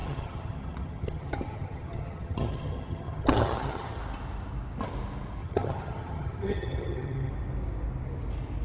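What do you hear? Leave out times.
Badminton rackets striking a shuttlecock during a doubles rally.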